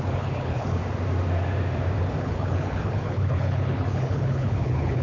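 Car engine idling steadily, a low, even sound with no change in revs.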